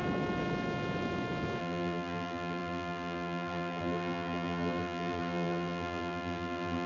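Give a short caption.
Parrot Disco fixed-wing drone's electric motor and rear pusher propeller whining steadily in flight, with wind rushing over the airframe.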